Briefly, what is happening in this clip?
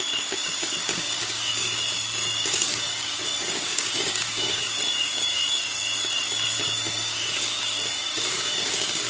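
Electric hand mixer running steadily with a high motor whine, its beaters working cream cheese and sour cream in a glass bowl.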